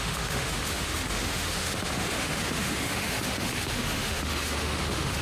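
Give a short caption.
Heavy rain pouring steadily onto a wet street and pavement.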